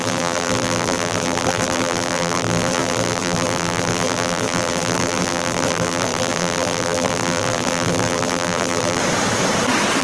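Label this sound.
stream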